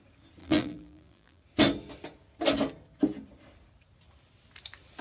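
About six sharp clicks and knocks, spaced irregularly, from scissors being handled against a band saw's sheet-metal lower cover.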